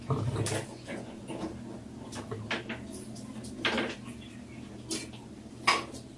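Mice scrambling over a clear plastic container trap and its lid: scattered faint clicks and scratches of their claws at irregular moments, over a low steady hum.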